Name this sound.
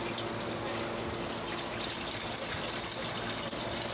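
oil draining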